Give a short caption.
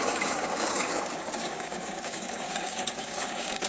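Large plastic toy dump trucks pushed over gravel: hard plastic wheels and bodies rattling and crunching over the stones.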